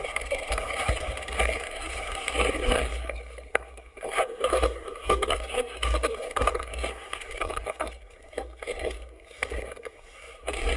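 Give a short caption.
Mountain bike ridden down a rough dirt singletrack, heard from a handlebar-mounted GoPro: steady wind rumble on the microphone with constant rattling and knocks from the bike over the ground.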